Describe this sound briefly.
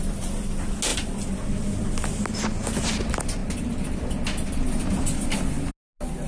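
Intercity bus's diesel engine running steadily, heard from inside the cab, with frequent clicks and rattles of the bodywork.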